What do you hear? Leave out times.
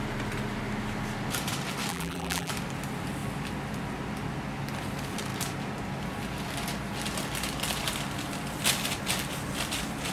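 Steady low hum of kitchen machinery, with stretches of crinkling and light clicks from a waffle being handled in its paper wrapper.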